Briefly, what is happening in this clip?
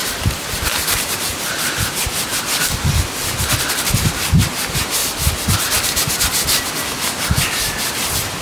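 A bunch of tea tree leaves rubbed back and forth over a painted wooden club to wipe off excess white ochre, making a faint steady scrubbing.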